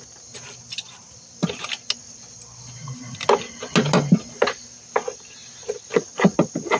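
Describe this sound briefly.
Irregular clicks, knocks and scrapes of a hand tool and hands working on parts down behind a car engine, loosening a screw on the intake boot.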